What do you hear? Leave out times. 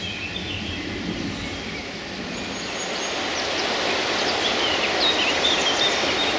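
Songbirds chirping and singing in short rapid phrases.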